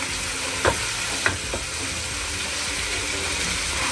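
Chicken pieces sizzling as they sauté in oil in a pot, with a stirring utensil knocking against the pot a few times about a second in.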